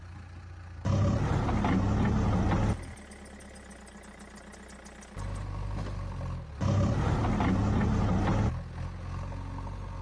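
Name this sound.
engine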